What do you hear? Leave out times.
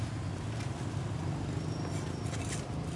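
Heavy cleaver chopping crispy-skinned roast pork on a thick round wooden chopping block.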